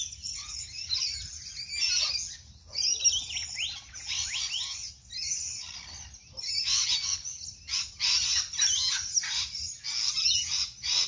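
Small birds chirping and twittering: a continuous chorus of high, quick calls, with a few fast rising whistles about three and a half to four and a half seconds in.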